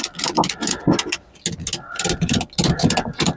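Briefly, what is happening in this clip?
Ratchet tie-down strap being cranked tight.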